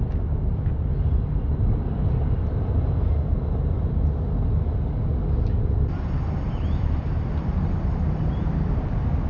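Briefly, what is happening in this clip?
Steady low wind rumble on a moving camera's microphone during a ride.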